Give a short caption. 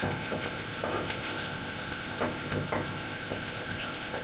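A wooden spoon stirring chopped lobster, clam and celery in a stainless steel saucepan, knocking against the pot now and then over a steady faint sizzle as the ingredients sweat in their liquid.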